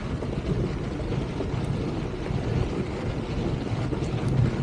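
Wind buffeting the microphone of a camera on a moving mountain bike, a fluttering rumble, over the tyre noise of a Polygon Siskiu rolling on a loose dirt trail.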